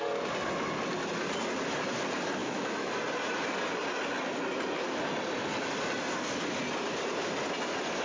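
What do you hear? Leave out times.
Freight train passing.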